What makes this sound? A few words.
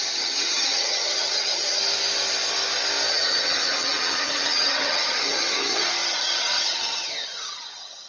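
circular saw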